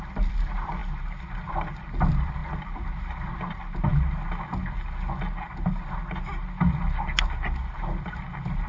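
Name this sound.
canoe paddling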